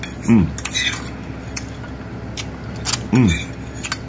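Metal fork clicking and scraping against a glass bowl as ramen noodles are picked up, with two short hums that fall in pitch, about half a second in and again near the end.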